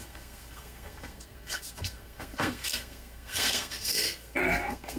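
A few faint, scattered knocks and rustles from a person moving about the room, over a low steady hum.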